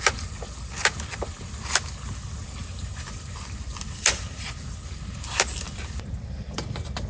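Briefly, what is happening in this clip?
Knife chopping onion and carrot on a plastic cutting board.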